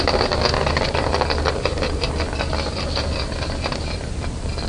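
Small plastic ball rolling around the plastic track of a circular cat scratcher toy: a quick run of light rattling clicks that thins out and fades as the ball slows.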